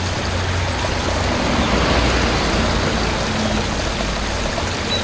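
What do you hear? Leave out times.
Outdoor ambience fading in: a steady hiss and low rumble.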